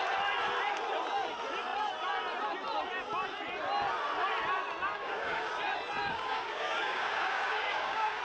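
Crowd of fight spectators shouting and cheering, many voices overlapping with no break, loudest in the first moment.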